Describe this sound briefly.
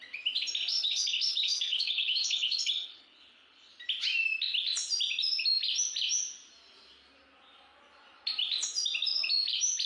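European goldfinch singing.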